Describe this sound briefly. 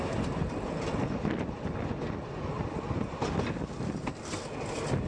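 Narrow-gauge passenger train running along the track: a steady rumble of wheels and carriages with scattered clacks from the rails.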